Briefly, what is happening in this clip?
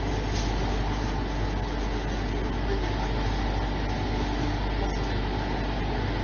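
Steady interior hum of a stationary Tangara electric train carriage: ventilation and onboard machinery running at an even level, with a few constant tones over a deep low drone.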